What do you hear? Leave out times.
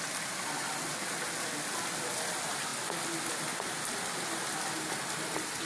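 Heavy rain falling steadily as an even hiss, with a few sharp drops striking close by.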